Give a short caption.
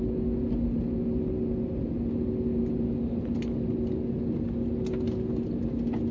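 Jet airliner taxiing after landing, heard from inside the cabin: the engines' steady low rumble with two droning tones, and scattered light clicks and rattles.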